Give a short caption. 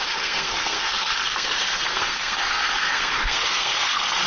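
Small mountain stream splashing and trickling over rocks and down a little cascade.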